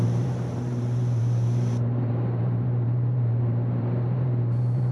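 Cessna 310Q's twin piston engines and propellers droning steadily at a constant pitch, as heard inside the cabin in flight.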